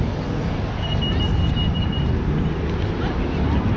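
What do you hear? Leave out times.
City street traffic: a steady low rumble of passing vehicles.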